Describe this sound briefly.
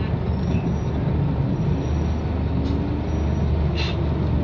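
Running noise inside a Scania K230UB single-deck bus on the move: a steady low engine and road hum.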